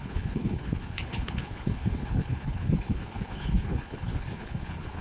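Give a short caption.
Low, uneven, fluttering rumble of air buffeting the microphone.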